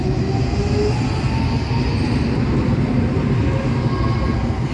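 Articulated electric tram moving past close by: a steady rumble of wheels on the rails, with a faint electric whine rising in pitch over the first few seconds as it picks up speed.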